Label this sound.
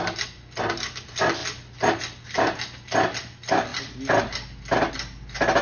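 hydraulic press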